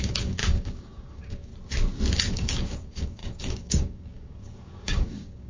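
Foil Pokémon booster pack wrapper crinkling and crackling in irregular clusters of small clicks as fingers pick at its sealed top edge: the pack is resisting being torn open.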